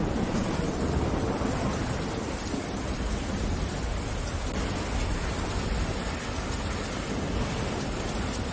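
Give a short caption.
Heavy, steady rain with low rolling thunder that swells and fades a few times.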